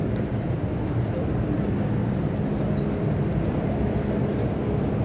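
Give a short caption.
Steady low rumble with a constant hum from an MTR subway train standing at the platform with its doors open, while passengers crowd aboard.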